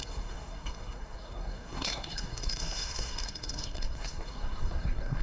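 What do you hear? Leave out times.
Close-up eating sounds of grilled chicken being torn apart by hand and chewed.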